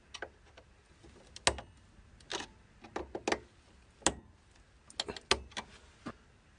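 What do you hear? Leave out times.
Irregular sharp clicks and light metallic scrapes of an insulated flathead screwdriver seating in and turning the slotted terminal screws of circuit breakers, snugging the terminals tight by hand.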